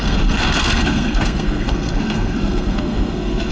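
John Deere 710L backhoe loader's diesel engine running under load, a steady rumble, with a brighter, noisier stretch about half a second in.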